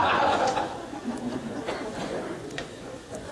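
Audience in a hall laughing at a joke, loudest at first and dying away over about two seconds.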